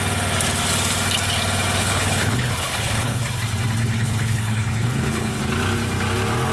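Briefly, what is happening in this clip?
ATV engines running: a steady engine note close by, with the stuck Can-Am Renegade revving as its tyres spin in deep mud.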